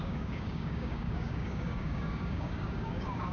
Baseball, a group of people are singing, Rode NT4+Zoom H4n
New Taipei City, Taiwan, 12 February, ~16:00